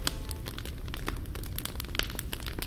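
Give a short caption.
Wood fire crackling.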